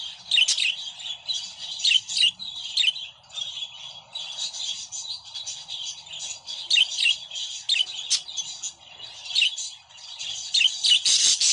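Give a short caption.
Caged budgerigars chattering and warbling without a break, with many short sharp chirps and a few louder, harsher squawks along the way.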